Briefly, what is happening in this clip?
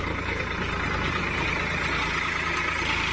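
Sonalika DI-740 III tractor's diesel engine running steadily close by.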